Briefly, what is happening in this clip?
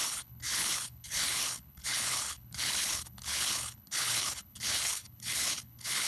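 Long fingernails scratching the surface of a dry green floral foam block.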